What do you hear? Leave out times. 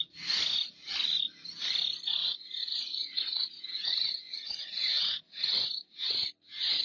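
Hill myna nestlings begging while being hand-fed.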